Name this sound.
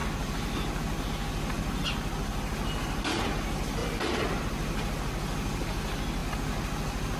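hum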